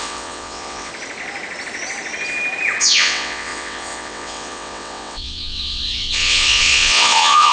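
Bird-like calls on the soundtrack: a buzzy trill, then a sharp falling whistle. About five seconds in, the sound cuts abruptly to a hiss that widens and grows louder, with faint tones near the end.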